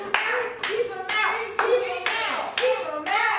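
Hands clapping in a steady rhythm, about two claps a second, with voices going on underneath.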